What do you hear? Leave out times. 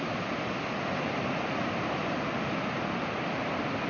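Ocean surf breaking and washing up a sandy beach: a steady, even rushing noise.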